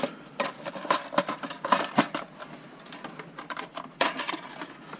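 Black plastic dash trim bezel being handled and shifted about on a workbench: irregular plastic clicks, knocks and light rattles, busiest between one and two seconds in, with another sharp knock a little after four seconds.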